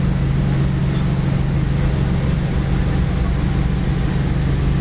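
Helicopter in flight, heard from inside the cabin: steady engine and rotor noise with a strong low hum.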